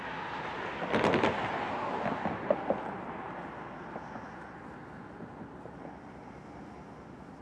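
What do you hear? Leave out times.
A vehicle passing.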